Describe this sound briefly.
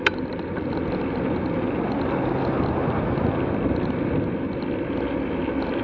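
Steady road and wind noise from a bicycle-mounted camera while riding, with a few sharp clicks and knocks scattered through it.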